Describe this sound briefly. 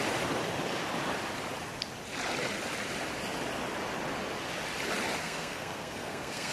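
Small waves breaking and washing up on a sandy beach.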